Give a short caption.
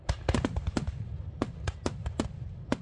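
Aerial fireworks display: a rapid, irregular string of sharp bangs and crackles over a low rumble.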